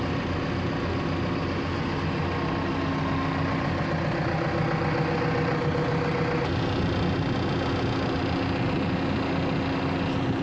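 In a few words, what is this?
excavator engine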